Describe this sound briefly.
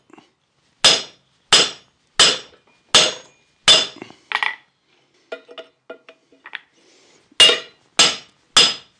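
Hand hammer striking a hand-held punch to drive it through a red-hot steel round bar over a slotted bolster on the anvil, each blow a sharp metallic strike with a short high ring.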